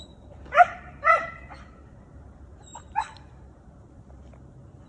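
A chow chow barking up at a squirrel in a tree: two sharp barks about half a second apart, then a fainter third bark about two seconds later.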